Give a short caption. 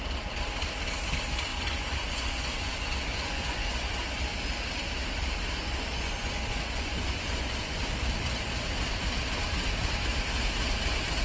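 GB Railfreight Class 50 diesel locomotive with its English Electric 16-cylinder engine, running slowly in at the head of a rake of coaches.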